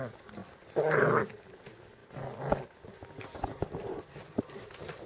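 Five-week-old pit bull puppies vocalizing as they play-fight: a loud puppy call at the start and a longer one about a second in, a shorter one at about two and a half seconds, then scuffling with a few small clicks.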